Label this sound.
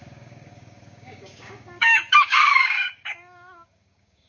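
junglefowl rooster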